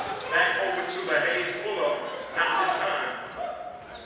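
Sounds of an indoor basketball game: a basketball bouncing on the hardwood court, with indistinct shouts from players and spectators, echoing in a large gym.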